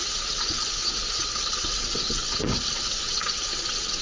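Hot oil sizzling steadily as battered prawn tempura deep-fries in a pan, with one sharp knock about two and a half seconds in.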